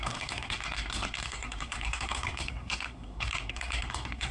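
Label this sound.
mechanical keyboard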